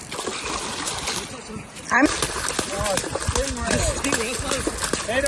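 A sudden high, rising cry about one and a half seconds in, then people talking, with scattered light clicks.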